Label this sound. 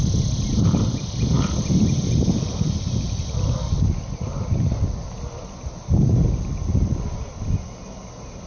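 wind noise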